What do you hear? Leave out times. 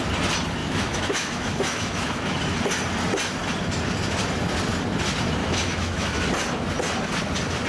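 Intermodal freight train of container and tank-container flat wagons rolling past at a steady pace, its wheels clicking irregularly over rail joints.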